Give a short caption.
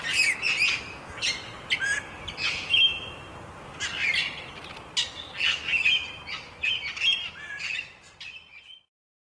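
Cape Parrots calling.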